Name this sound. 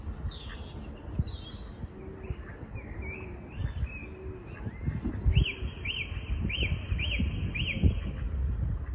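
songbird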